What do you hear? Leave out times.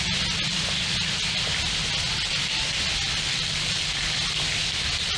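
Steady rain falling on trees and foliage: an even, unbroken hiss with a low rumble underneath.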